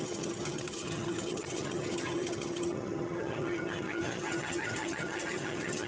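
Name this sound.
arc welder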